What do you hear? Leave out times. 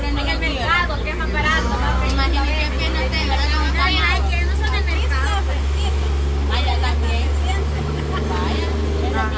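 People talking over a loud, steady low rumble from a vehicle engine running nearby.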